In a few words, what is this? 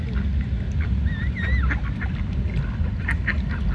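duck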